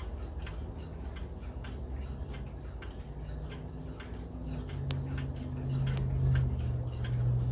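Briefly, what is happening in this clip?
A 1994 Howard Miller Jennison triple-chime wall clock's movement ticking steadily and quietly.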